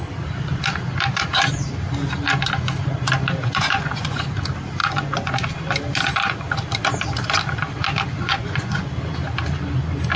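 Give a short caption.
Irregular light clicks and taps of small hard plastic toy vehicles being handled, some in quick clusters, over a faint low steady hum.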